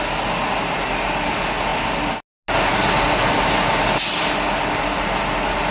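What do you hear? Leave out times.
Vertical insulating-glass production line running: steady, loud machine noise from its conveyor and drives, with several short sharp hisses like pneumatic air releases.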